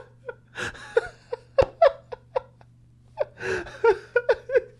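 A man laughing uncontrollably in short, breathless bursts, with a pause about two and a half seconds in before the laughing starts again.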